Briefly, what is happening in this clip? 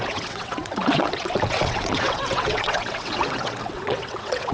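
Double-bladed kayak paddle strokes: the blades dipping into and pulling through river water, splashing and dribbling with each stroke.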